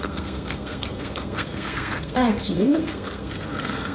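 Small scissors cutting through a leatherette (faux-leather) sheet: a run of quiet, irregular snips and rasps. A brief voice sound comes in about two and a half seconds in.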